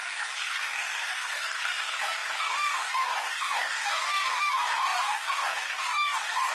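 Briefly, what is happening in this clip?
River water running steadily over shallows.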